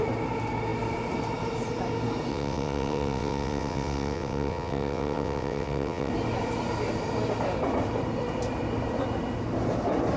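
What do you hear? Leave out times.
Running sound inside a JR East E233 series electric train car.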